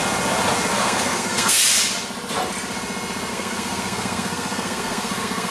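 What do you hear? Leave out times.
Vacuum forming machine running through a cycle: a steady motor hum throughout.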